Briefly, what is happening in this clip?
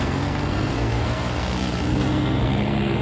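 Quad (ATV) engine heard from on board, running hard in a drag race.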